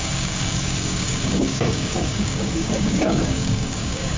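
Ground spice paste, chillies and chopped tomatoes sizzling in hot oil in a wok while being sautéed. A spatula knocks sharply against the pan twice, about two seconds in and again a second and a half later.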